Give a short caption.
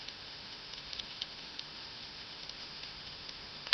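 European hedgehog eating dry food pellets: faint smacking and crunching in a run of tiny ticks, with three sharper clicks.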